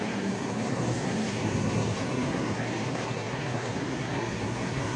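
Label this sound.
train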